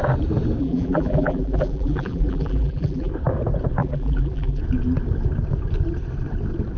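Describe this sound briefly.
Underwater ambience through a camera's microphone.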